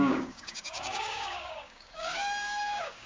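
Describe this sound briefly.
A series of animal calls one after another.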